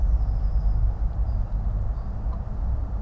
Berlin, NSG Bucher Forst - Bogensee, forest pond ambience
(remote microphone: AOM5024/ IQAudio/ RasPi Zero/ LTE modem)